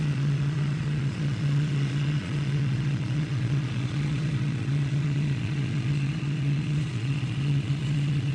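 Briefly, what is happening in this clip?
New Holland CX8080 combine harvester running steadily while cutting barley: a steady low drone from the engine and threshing machinery, with a thin high whine on top.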